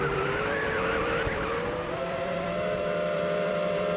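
Brushless motors of a 5-inch FPV racing quadcopter (Cobra 2204 2300kv motors on triple-blade props) whining in flight, with the pitch wavering up and down as the throttle changes, heard from the onboard camera along with a rushing noise.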